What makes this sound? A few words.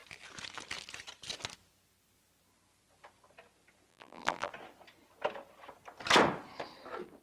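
aluminium foil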